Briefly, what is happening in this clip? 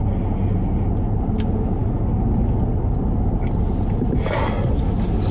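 Steady low hum inside a parked car's cabin.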